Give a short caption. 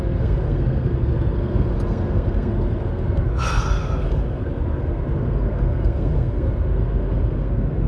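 Steady low road and engine rumble heard inside the cabin of a moving car.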